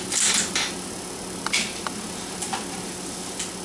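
Rubber mould being worked loose from a cast piece by hand: a short scuffing rustle about half a second in, then a few faint scattered clicks as the rubber is flexed and released.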